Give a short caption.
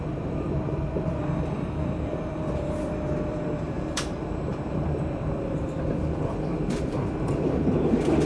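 Tram running along its track, heard from inside the car.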